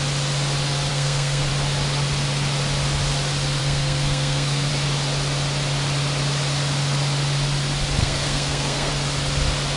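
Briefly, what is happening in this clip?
Kärcher K4 electric pressure washer running under load with a steady hum while a snow foam lance sprays a continuous hissing jet of foam onto the car.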